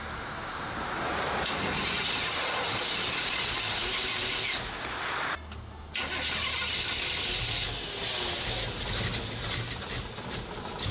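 Cold carbureted engine of an old square-body Chevrolet pickup being cranked over by its starter, in more than one attempt. About ten and a half seconds in it catches and runs with a steady, even pulse.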